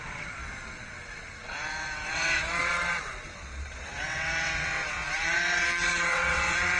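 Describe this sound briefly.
Minimoto's small two-stroke engine revving up along each straight and falling away into the corners, again and again.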